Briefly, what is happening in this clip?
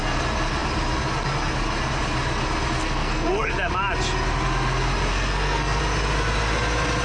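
Farm tractor's diesel engine running steadily under load, heard from inside the cab, with a rattly drone.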